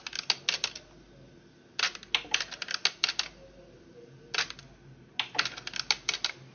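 Cassette transport mechanism of a Pioneer CT-S430S deck clicking in several quick runs of clicks as rewind and fast forward are tried, over a faint low hum. The functions fail to engage, which the owner puts down to a slipping function belt that needs replacing.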